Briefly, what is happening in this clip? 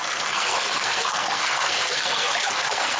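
Shallow stream running over a gravel bed: a steady trickling babble of many small splashes.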